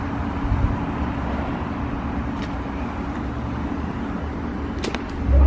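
Steady outdoor ambience: a constant low hum with hiss. A few sharp clicks come late on, and a low bump on the microphone just before the end as the camera swings.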